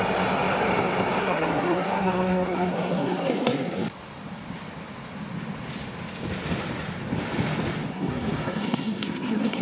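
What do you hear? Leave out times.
E1 tram running on street track: wheel and rail noise with a steady hum.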